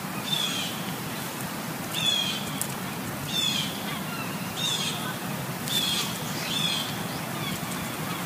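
A bird calling repeatedly: short, high, falling notes about once a second, over a faint steady low outdoor hum.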